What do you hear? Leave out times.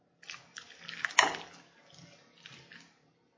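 Metal spoon stirring potato salad in a glass bowl: wet, squishy scraping and folding in irregular strokes.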